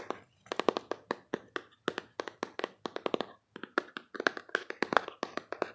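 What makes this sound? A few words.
tapping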